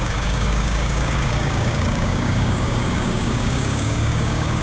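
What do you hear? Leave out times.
A line of vintage farm tractors driving slowly one after another through a shallow ford.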